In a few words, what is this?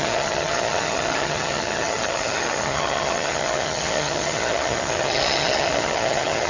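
electric motor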